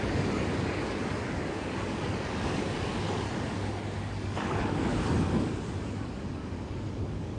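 Sea surf washing up a beach, a steady rush of breaking waves, with a louder wave breaking about four and a half seconds in.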